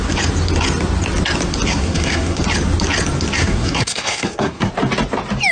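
A cat eating dry kibble from a bowl, with a quick run of crunches. Just before the end comes a short falling whistle-like glide.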